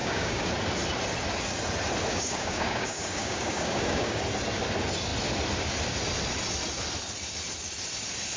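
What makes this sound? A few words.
freight train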